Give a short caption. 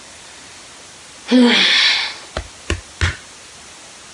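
A person gulping milk straight from a plastic gallon jug.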